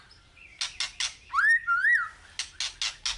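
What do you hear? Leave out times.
White-rumped shama singing.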